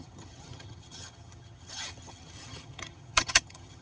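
Phone handling noise: rubbing and scraping against the microphone, with sharp knocks about three and a half seconds in and the loudest one just before the end. Under it runs a steady low hum inside the car.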